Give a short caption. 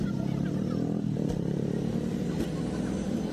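Auto-rickshaw engine running steadily while riding, heard from inside the open cabin, with a few short knocks and rattles.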